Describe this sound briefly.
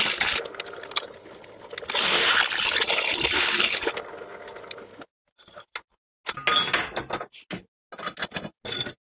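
Steel parts and tools clinking and knocking on a metal workbench.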